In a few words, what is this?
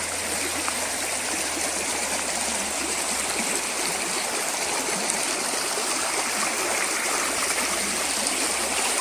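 stream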